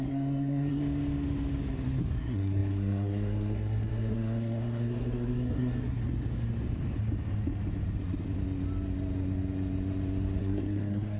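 Motorcycle engine running while ridden along the road, its note rising slowly, dropping about two and a half seconds in, climbing again, then dropping around six and a half seconds in and holding steady.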